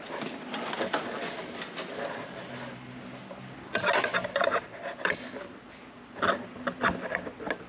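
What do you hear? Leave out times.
Plastic front bumper cover of a 2016+ Camaro being pulled off, its retaining clips popping free. There are scattered clicks and knocks.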